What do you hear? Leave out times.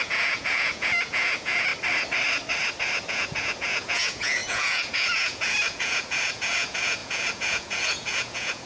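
Laughing kookaburras calling together in a long, fast, cackling chorus of rapidly repeated notes while two of them fight.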